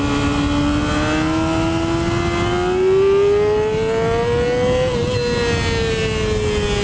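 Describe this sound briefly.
Yamaha YZF-R6 599 cc inline-four engine on the move.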